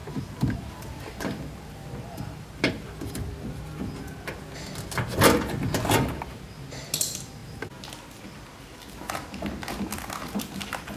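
Hands handling the wiring harness and plastic parts inside a washing machine cabinet: scattered small clicks, taps and rustles, with a few louder clacks about halfway through.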